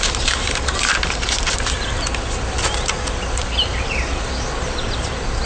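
Masking tape and paper being handled: a few short rips and rustles as strips are pulled off the roll and pressed onto paper posters, the loudest about a second in and near the end. Behind them is a steady low outdoor hum with faint bird chirps.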